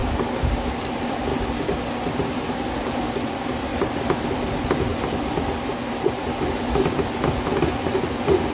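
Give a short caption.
A steady mechanical hum, with small scattered clicks and creaks from a screw being turned by hand with a screwdriver into a hollow plastic housing.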